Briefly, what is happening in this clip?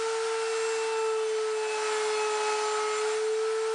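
Electric router mounted under a homemade router table, running at speed with a steady high whine.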